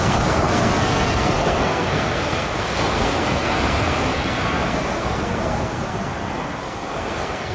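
Ocean surf breaking on a sandy beach: a steady wash of waves, loudest about half a second in and slowly easing afterwards.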